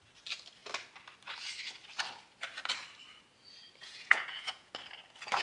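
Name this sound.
oil pastel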